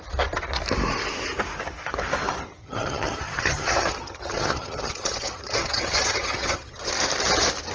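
Plastic wrap crinkling and rustling in irregular bursts as a new motorcycle brake disc is pulled from its cardboard box and unwrapped, loudest near the end.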